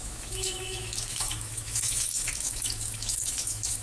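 Mirchi bajji, batter-coated green chillies, deep-frying in hot oil: a steady bubbling, crackling sizzle, over a low steady hum.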